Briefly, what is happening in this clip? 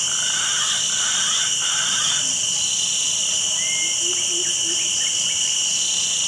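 Steady, high-pitched drone of forest insects, with scattered short bird calls.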